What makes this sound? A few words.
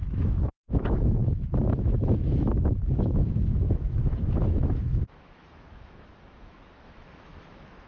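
wind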